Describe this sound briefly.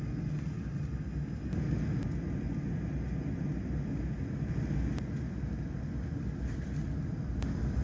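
Airplane cabin noise in flight: a steady low rumble of engines and airflow heard from inside the cabin, with no break or change.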